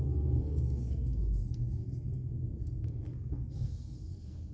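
Low, steady engine rumble from a vehicle running at low speed, easing off a little after about a second and a half, with a few light clicks and knocks and a short hiss shortly before the end.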